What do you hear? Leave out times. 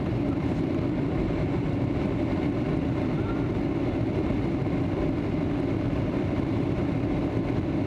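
Boeing 757-200 cabin noise during the climb after takeoff: the jet engines at climb power and the rush of air past the fuselage, heard from inside the cabin as a steady, even rumble.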